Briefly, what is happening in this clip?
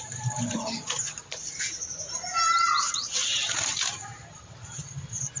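Small birds chirping intermittently, with short high chirps and a few quick whistled slides in pitch, over a faint steady high hiss.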